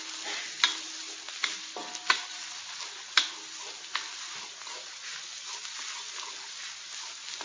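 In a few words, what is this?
frying food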